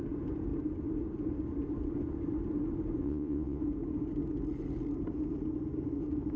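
Steady rushing wind and low rumble on the microphone of a bicycle riding at speed, with tyre noise from the track surface.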